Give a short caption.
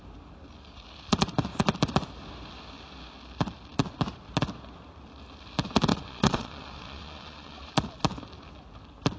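Fireworks display: aerial shells bursting in a series of sharp bangs at irregular intervals.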